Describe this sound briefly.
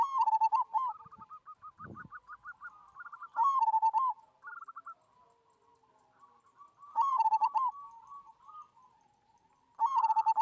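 Zebra dove (perkutut) singing loudly.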